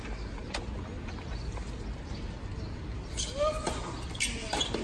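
Tennis ball struck by racquets during a rally: one sharp hit about a second in, then several quick hits in the last two seconds, over a steady low background rumble.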